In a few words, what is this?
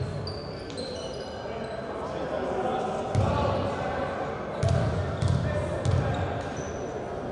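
basketball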